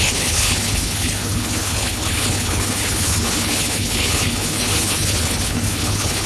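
Laser cutting machine running as its head cuts a gold mirror sheet: a steady low hum under an even hiss.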